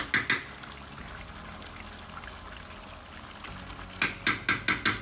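A metal spoon clinks against a metal bowl and pot while ground dried pepper is spooned into the soup. There are three sharp clinks a little under half a second in, then a quick run of about five taps near the end.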